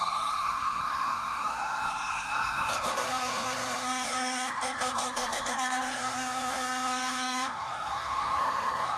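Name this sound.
fire truck siren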